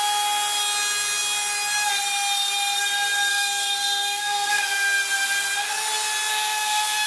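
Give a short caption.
Heiz S-1000/T CNC router's spindle running at high speed with a steady whine.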